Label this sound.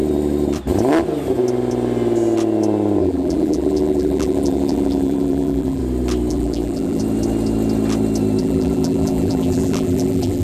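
car engine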